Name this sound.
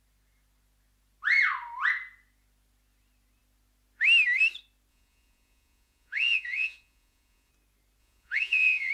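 finger whistle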